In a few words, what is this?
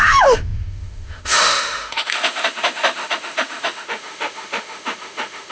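panting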